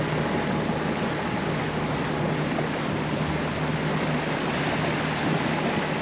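Steady rush of water along a Catalina 42 sailboat's hull as it motors, with the inboard diesel engine's low, even hum underneath.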